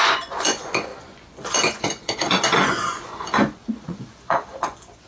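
Spoon clinking and scraping against a cereal bowl, a string of short irregular clinks.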